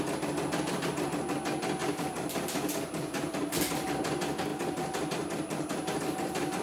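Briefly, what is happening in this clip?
A CNY computerized embroidery machine stitching a test design at a steady, rapid pace.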